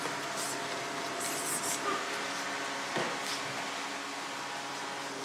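A steady mechanical hiss with a low, even hum under it, broken by a single sharp knock a little past two and a half seconds in.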